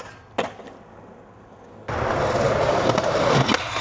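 Skateboard: a single sharp clack about half a second in, then from about two seconds in the wheels rolling on rough pavement, with several sharp clacks of the board on the ground and the metal handrail, the loudest right at the end.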